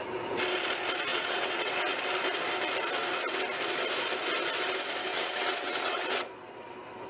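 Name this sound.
bandsaw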